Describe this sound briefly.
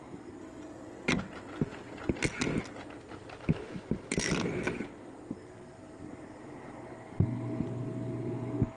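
Irregular knocks, clicks and scraping from a vacuum cleaner's metal extension wand being handled and moved along carpet and a baseboard, with two short stretches of low rubbing. There is no steady motor sound.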